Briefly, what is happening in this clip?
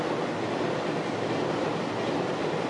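Container wagons of a long freight train rumbling and clattering over a steel girder bridge, with a rhythmic clickety-clack of wheels on rail joints.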